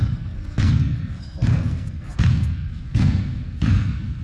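A steady series of heavy thumps, about seven of them at roughly one every three-quarters of a second, each a sharp knock with a deep, short-lived body.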